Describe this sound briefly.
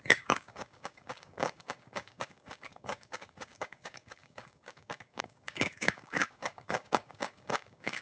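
Close-miked chewing and crunching of chalk lumps coated in wet clay paste: a continuous run of sharp, crackly crunches.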